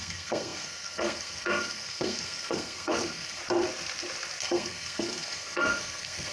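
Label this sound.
stirring frying food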